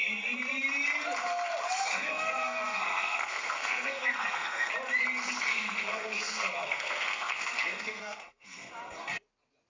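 A man's voice speaking over a steady background haze, played back from a recording; it cuts off suddenly near the end when playback is paused.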